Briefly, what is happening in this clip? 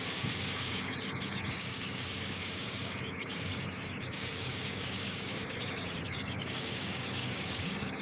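Workshop machinery: a steady hiss with a high whine.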